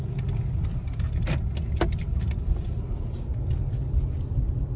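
Steady low rumble of a vehicle in motion, with two sharp clicks about one and a half and two seconds in.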